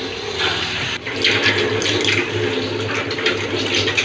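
Water spraying and splattering out of a copper pipe as it is cut open with a rotary pipe cutter, louder from just after a second in. It is the water left in the line after the supply has been shut off.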